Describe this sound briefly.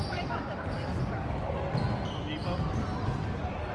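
Basketball game play in a gym: a ball dribbling on a hardwood court amid the knocks and footfalls of players, with voices calling out, reverberant in the large hall.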